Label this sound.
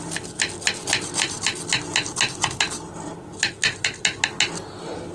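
pastry crunch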